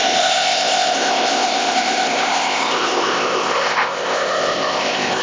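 Emax Buzz racing quadcopter's brushless motors and propellers whining under throttle, heard from the onboard camera with wind rushing past. The pitch holds steady for about three seconds, drops out briefly about three and a half seconds in as the throttle is cut, then comes back at a lower pitch.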